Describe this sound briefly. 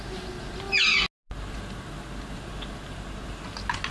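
Alexandrine parakeets on a wire cage: scattered sharp clicks and taps of beaks and claws on a plastic toy and the cage wire.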